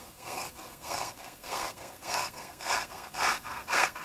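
Kitchen knife sawing back and forth through sheet material: faint, even strokes, about eight of them, a little under two a second.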